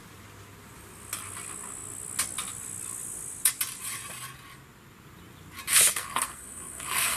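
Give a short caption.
Steel swords and buckler meeting in a slow bind: a handful of light metallic clinks and short scrapes.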